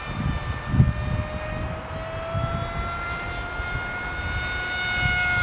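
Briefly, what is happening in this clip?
ParkZone Stryker F-27Q's electric pusher motor and propeller whining in flight.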